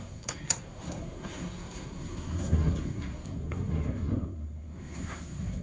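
1970s U.S. Elevator hydraulic elevator heard from inside the car: two sharp clicks just under half a second in, then a low rumble that builds from about one and a half seconds in with the sound of the sliding door.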